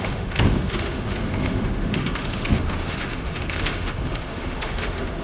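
Steady ambience of a large audience in a hall, with scattered small clicks and three louder knocks, about half a second in, near the middle and near the end.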